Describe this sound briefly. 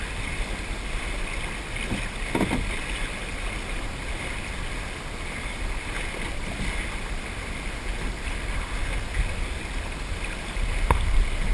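El Toro sailing dinghy moving through the water: water washing and splashing along the hull, with a low wind rumble. A few sharp knocks from the boat.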